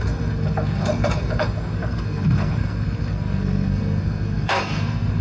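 Forwarder's diesel engine running steadily while its hydraulic crane lowers a log onto a log pile, with light clinks and knocks from the grapple and one sharp knock about four and a half seconds in as the log is set down.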